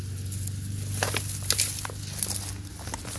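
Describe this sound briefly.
Hands pulling sweet potato vines and roots out of a container of potting soil: leaves and stems rustling, with scattered crackles and ticks as roots and clumps of soil break loose, over a steady low hum.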